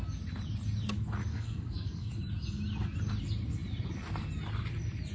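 Small birds chirping, many short calls falling in pitch, over a steady low hum.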